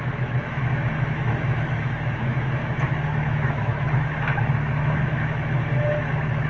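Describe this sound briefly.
JCB 3DX backhoe loader's diesel engine running steadily as the backhoe digs soil.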